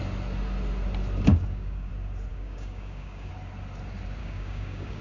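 A single sharp clunk from the 2016 Toyota Sienta's body or fittings about a second in, over a steady low hum.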